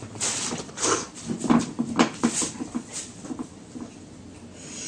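A dog's short, noisy breaths, about six of them roughly two a second, dying down after about three seconds.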